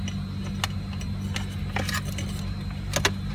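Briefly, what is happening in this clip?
Scattered clicks and knocks of a car stereo head unit's metal chassis being handled and pushed into the dashboard opening.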